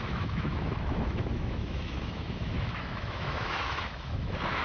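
Wind buffeting the microphone during a downhill ski run, with the hiss of skis sliding over packed, groomed snow. Near the end the snow hiss gets louder and brighter as the skis slow toward the lift.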